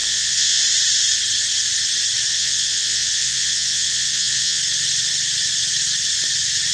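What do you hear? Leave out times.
Loud, steady chorus of insects: a continuous high-pitched buzzing drone that holds level without a break.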